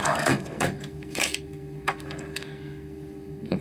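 A few scattered clicks and taps from fingers working a bus's on-board ticketing terminal, over the bus's steady low hum.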